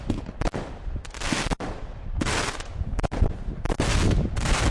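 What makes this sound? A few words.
fireworks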